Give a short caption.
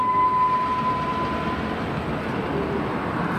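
Empty steel gondola cars rolling slowly around a curve: a steady rolling rumble of wheels on rail.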